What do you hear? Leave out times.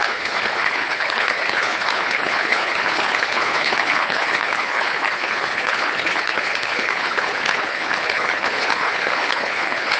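Audience applauding: dense, steady clapping that starts suddenly and keeps going.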